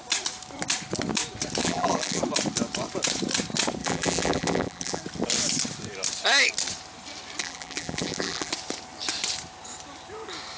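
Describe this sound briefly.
Rifles firing in quick strings of shots and single cracks, from soldiers shooting at each other across a field.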